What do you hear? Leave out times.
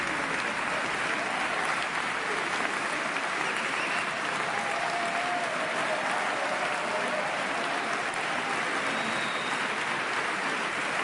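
Long, steady applause from a crowd, with the choir on stage clapping along.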